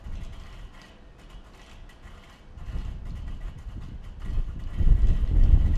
outskirts of Camacha - revolving chimney
clatter of a revolving chimney on a roof of a concrete building
Camacha, Portugal, May 2015